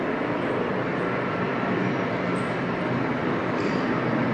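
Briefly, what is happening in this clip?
Loud, steady rumbling noise from a TV news report's soundtrack played over a hall's loudspeakers, with no narration.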